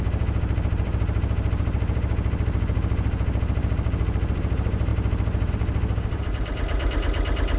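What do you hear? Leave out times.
Narrowboat's diesel engine running with a steady pulsing throb.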